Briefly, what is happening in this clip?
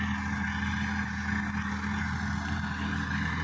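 Sonalika DI-50 RX Supreme tractor's diesel engine running steadily as it pulls a tillage implement through the field.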